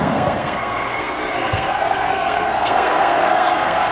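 Basketball arena sound during play: a steady murmur of the crowd, with a ball being dribbled on the hardwood court and faint sneaker squeaks.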